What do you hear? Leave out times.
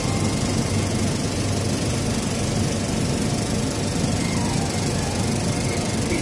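Cinema film projector with a Cinesales CSC-23-KPK sound head running: a steady, dense mechanical clatter of the film-transport mechanism at an even level.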